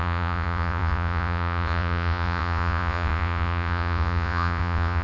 Fairfax, Fair Oaks Mall, Ducks and road traffic
USA, Virginia, road traffic, cars, ducks, binaural